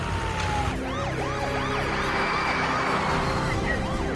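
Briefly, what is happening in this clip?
Police siren.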